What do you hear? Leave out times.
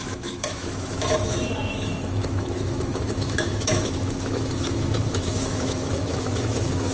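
A metal ladle stirring taro root and chicken masala as it fries in ghee in a metal pot, scraping, with a few sharp knocks against the pot over a steady low sizzle. This is the bhuna stage: the taro is fried until its sliminess is gone and the ghee separates.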